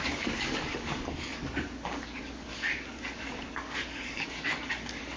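A basenji puppy and a Shih Tzu–Yorkie mix play-fighting, with several short, high-pitched whines and yips scattered through.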